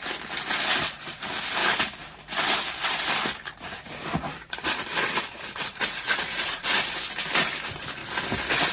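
Clear plastic wrapping and a small plastic bag crinkling and rustling in irregular bursts as they are handled and pulled open by hand.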